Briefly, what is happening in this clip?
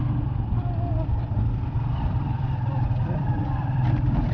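Motorcycle taxi's motorcycle engine running while riding, heard from inside the sidecar with road and wind noise.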